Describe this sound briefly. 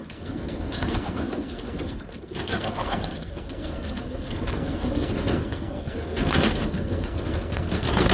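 Domestic pigeons cooing steadily in a loft, with a few sudden sharp noises.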